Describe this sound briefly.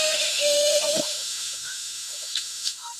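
Hot oil in a wok sizzling as peanut-cracker batter is ladled in along the sides.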